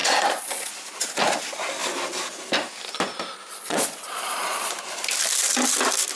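Paper and plastic packaging rustling and crinkling as the papers and filter bag that came with the dust extractor are handled. There are several sharp knocks and clicks in between, and the crinkling grows busier near the end.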